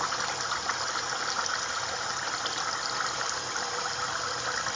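Bathroom tap running steadily into a sink.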